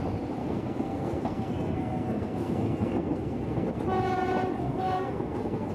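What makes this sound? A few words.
train wheels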